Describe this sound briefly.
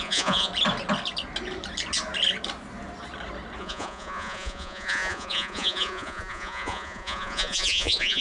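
A flock of budgerigars chattering and chirping continuously.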